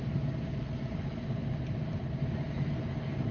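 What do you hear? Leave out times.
Car driving at a steady pace, heard from inside the cabin: an even low hum of engine and road noise.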